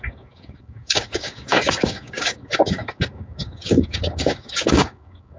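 Fabric and a paper pattern piece rustling and sliding on a cutting mat as they are handled, in a series of short, irregular scratchy bursts. A light knock comes right at the start.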